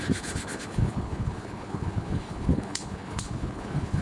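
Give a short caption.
Valve being hand-lapped into its seat on a small air-cooled engine: a suction-cup lapping stick twisted back and forth on the valve, the grinding compound giving an irregular gritty scratching and rubbing, with a few sharp clicks.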